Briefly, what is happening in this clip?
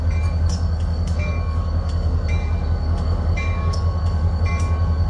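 Diesel locomotive's engine running at low throttle, a steady deep rumble as it creeps forward.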